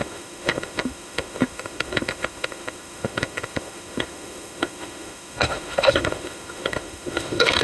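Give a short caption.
Walking through woodland undergrowth: dry leaves and twigs crackling and brush scraping close to the camera in quick irregular ticks, over a faint steady high whine.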